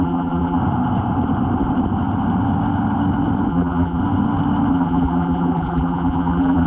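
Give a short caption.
Spur 0 model locomotive running along the track, heard close up from on board.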